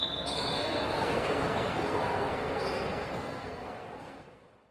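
Basketball game noise in a large sports hall: crowd chatter and court sounds, with a high steady tone fading out in the first second. The whole sound fades away to silence near the end.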